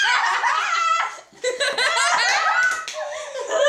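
Children laughing and squealing loudly with high, sliding voices, with a short break about one and a half seconds in.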